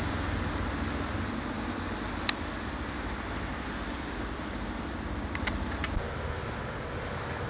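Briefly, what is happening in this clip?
Tugboat's diesel engine running as a steady low rumble heard from on deck, mixed with wind and water noise.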